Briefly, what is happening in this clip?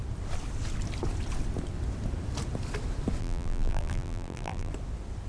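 Water splashing and sloshing in short bursts as a hooked bream is drawn in to the landing net at the bank, over a steady low rumble of wind buffeting the microphone.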